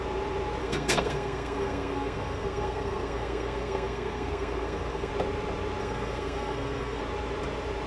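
Steady mechanical hum with a short knock about half a second in.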